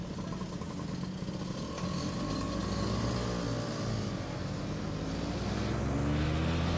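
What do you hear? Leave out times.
Vespa scooter engine running under way, its pitch rising and falling as it pulls off and picks up speed.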